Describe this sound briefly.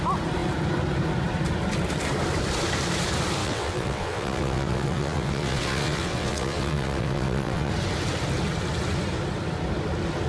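Small waves lapping on a sandy riverbank with wind buffeting the microphone, over a steady low hum.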